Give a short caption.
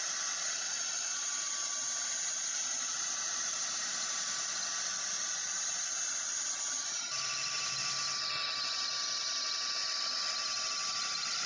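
Sculpfun S30 Pro diode laser engraver running while it engraves plywood: a steady airy hiss from its air assist with a thin steady whine.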